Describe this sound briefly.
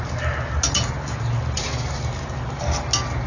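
Charcoal briquettes picked one at a time from a metal chimney starter with metal tongs and set on a cast iron Dutch oven lid: light, irregular clinks and clacks of tongs and briquettes, over a steady low hum.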